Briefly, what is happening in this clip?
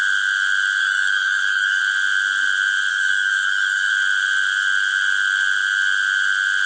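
Chorus of night insects.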